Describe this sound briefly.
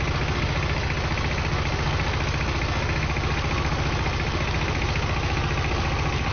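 Water-cooled single-cylinder diesel engine of a two-wheel power tiller running steadily under load while its rotary tiller churns through dry soil.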